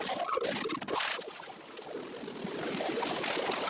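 Storm wind and heavy rain buffeting the nest webcam's microphone, a dense rushing noise that eases briefly about two seconds in, sped up sixteen times.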